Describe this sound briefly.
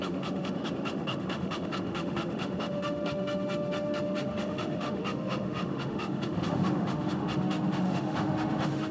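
English bulldog panting hard and fast with its tongue out, a quick, even rhythm of breaths that keeps up throughout, over a steady hum inside a car.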